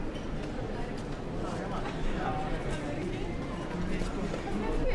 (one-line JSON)
{"title": "Perugia, Italy - open restorant in front of umbria hotel", "date": "2014-05-23 13:25:00", "latitude": "43.11", "longitude": "12.39", "altitude": "480", "timezone": "Europe/Rome"}